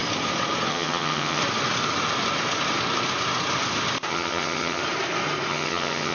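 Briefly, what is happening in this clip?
Belt-driven wire-working machine running steadily: an electric motor turning pulleys and a spinning shaft that the cage wire is fed through, giving a constant hum and whir.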